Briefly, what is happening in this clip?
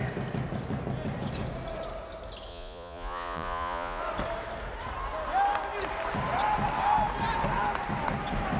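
Courtside sound of a basketball game in an arena hall: the ball dribbling, sneakers squeaking on the hardwood and voices in the hall.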